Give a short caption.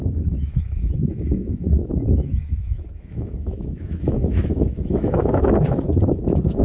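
Gusting wind buffeting the microphone, coming in waves.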